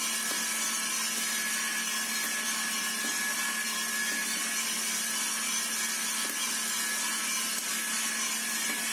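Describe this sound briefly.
Kaldi Wide drum coffee roaster running with a steady motor hum as its drum turns. A few faint, sharp pops come through it now and then: the beans reaching first crack, the stage at which the coffee becomes drinkable as a light roast.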